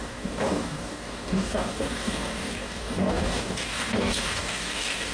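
Kitchen faucet running steadily, its stream splashing into the sink, while a man drinks straight from the stream with a few short slurping sounds, the loudest about four seconds in.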